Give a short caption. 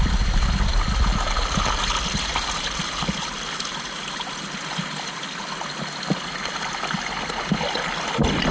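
A small mountain stream splashing and gurgling over rocks into a shallow pool, close up. Heavier low rumbling rises and falls a few times, and the sound breaks off abruptly now and then.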